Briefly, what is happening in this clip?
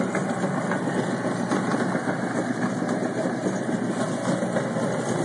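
Homemade Whizbang-style tub chicken plucker running empty: its electric motor drives the rubber-fingered spinning plate through a V-belt.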